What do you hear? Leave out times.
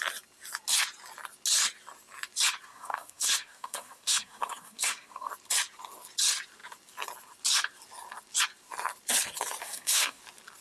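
Pressed baking-soda pucks crushed and crumbled between fingers: dry, crisp crunching in a run of short cracks.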